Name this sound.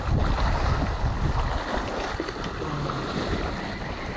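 wind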